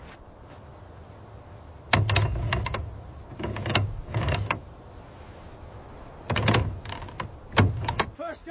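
Cannon's elevating screw mechanism being turned by hand, giving several short bursts of metal clicking and ratcheting after a quiet start.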